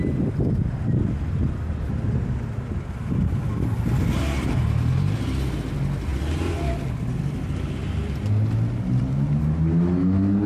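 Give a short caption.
Road traffic passing on a busy road, with swells of tyre noise.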